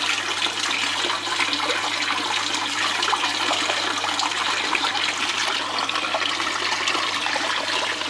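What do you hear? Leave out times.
Water running steadily in a thin trickling sheet across a miller table's mat, washing black sand off the table.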